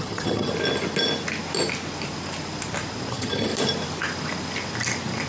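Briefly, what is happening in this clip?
A kitten chewing dry filled kibble: quiet, irregular crunches, with an occasional light clink of kibble or teeth against the ceramic plate.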